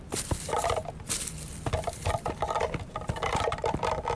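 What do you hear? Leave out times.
Footsteps in sandals and shoes scuffing on a gravelly dirt path, mixed with a small can clattering and clinking each time it is kicked along the ground.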